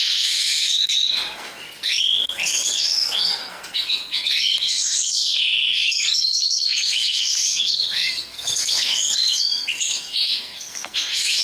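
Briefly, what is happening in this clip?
A cageful of European goldfinches of the large 'major' form chirping and twittering, many short, quick calls overlapping at once.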